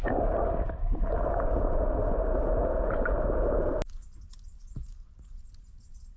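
Muffled rushing and gurgling of water heard with the camera held underwater. It is loud for about four seconds and then cuts off suddenly, leaving a faint hiss with a few light clicks.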